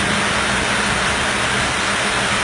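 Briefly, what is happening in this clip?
Steady machine noise: an even hiss with a low hum beneath it.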